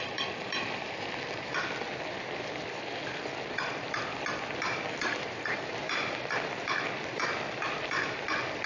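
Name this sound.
spoon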